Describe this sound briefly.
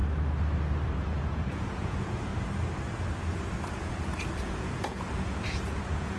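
Tennis ball struck by rackets in a baseline rally.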